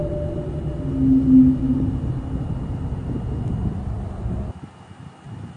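Air blowing across the phone microphone, a low rumbling buffet with a faint steady high whine behind it; the rumble cuts off about four and a half seconds in, and a short brief tone sounds about one and a half seconds in.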